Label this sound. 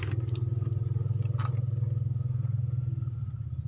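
engine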